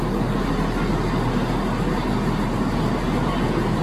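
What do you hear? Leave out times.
Diesel multiple-unit trains at a station platform: a loud, steady engine drone from the unit standing alongside.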